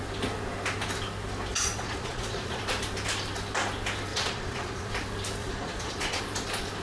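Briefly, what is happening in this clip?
A few scattered soft clicks and smacks from tasting dip off a finger and handling a stick blender, over a faint steady low hum.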